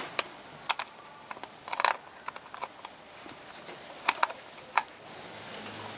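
Hands fitting the front sprocket cover onto a Yamaha XT660R engine: a string of sharp clicks and knocks as the cover and its parts tap together, some in quick pairs and clusters.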